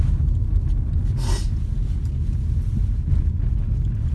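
Steady low rumble of a car driving on a snow-covered road, heard from inside the cabin, with a brief swish about one and a half seconds in.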